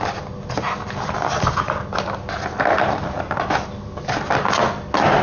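Hands pressing and sliding over the cardboard flaps of an empty box insert: irregular papery scraping and rustling with small clicks, loudest about five seconds in.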